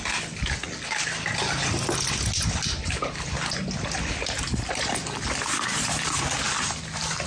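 Pitbulls chewing raw chicken leg quarters: wet chewing with irregular crunches and clicks as they bite through the meat and bone.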